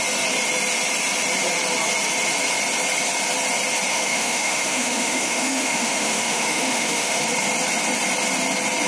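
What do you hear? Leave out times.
Sawmill's vertical band saw running and ripping a wooden plank fed through by hand: a loud, steady rushing noise with a high whine held on top.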